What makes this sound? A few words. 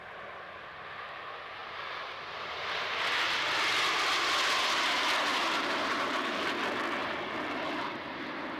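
jet aircraft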